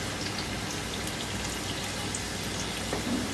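Sliced onions frying in hot oil in an iron kadhai: a steady sizzle with small scattered crackles, raw onion slices just added over a high flame.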